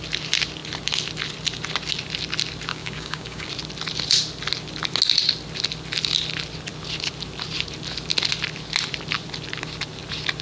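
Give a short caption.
Pembroke Welsh Corgi chewing a beef pizzle stick.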